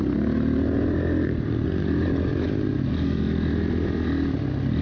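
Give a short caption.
GPX FSE 250E dirt bike engine running under load on a trail ride, its pitch rising and falling again and again as the throttle is opened and closed.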